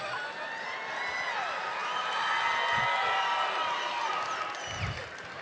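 Theatre audience laughing, with scattered whoops, swelling in the middle and fading near the end.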